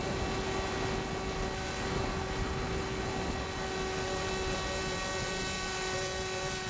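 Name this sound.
RC airplane motor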